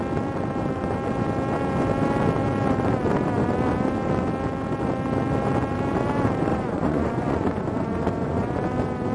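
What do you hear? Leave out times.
Parrot Disco fixed-wing drone's electric motor and propeller buzzing steadily in flight, its pitch sagging and rising a few times, over a constant rush of wind.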